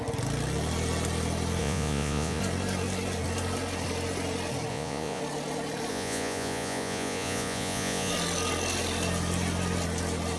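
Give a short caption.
Can-Am DS90 youth ATV's small single-cylinder four-stroke engine running as the quad is ridden across grass, its pitch rising and falling with the throttle.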